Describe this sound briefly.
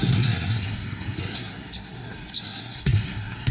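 Basketball bouncing on the court during play, a few low thuds, mixed with many short high-pitched sneaker squeaks on the floor.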